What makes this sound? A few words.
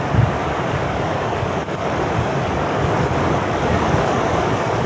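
ocean waves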